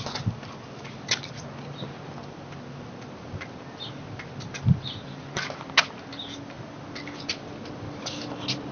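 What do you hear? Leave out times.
A toddler's footsteps on a brick floor: light, irregular taps and scuffs of small shoes, with a few sharper clicks.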